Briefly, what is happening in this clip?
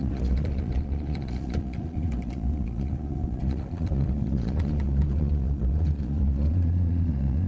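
Car driving, heard from inside the cabin: a steady low rumble of engine and tyre noise, with a few brief bumps along the way.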